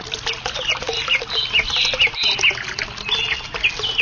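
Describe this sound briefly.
A thin stream of water pouring and trickling from a miniature hand pump's tube into a small, shallow toy pool, with birds chirping over it.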